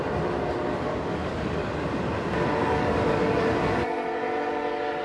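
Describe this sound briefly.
Diesel locomotive air horn sounding a long chord of several tones as a train approaches a grade crossing.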